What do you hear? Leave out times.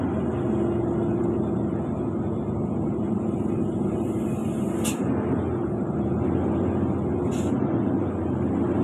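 A vehicle's engine running, with tyre noise on a wet road, heard from inside the cabin.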